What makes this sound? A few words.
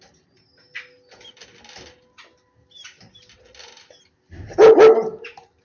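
dog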